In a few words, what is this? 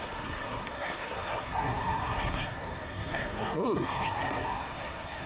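RC airplane motor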